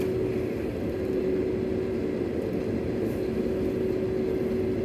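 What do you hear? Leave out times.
Cabin noise of an Airbus A320-family airliner taxiing: its jet engines hum steadily at low power with a couple of held tones, and faint clicks come now and then.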